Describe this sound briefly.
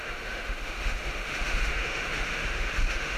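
Wind noise on a handlebar-mounted camera and tyre rumble as a mountain bike rolls fast down a dry dirt trail. The bike and camera mount rattle and knock over bumps.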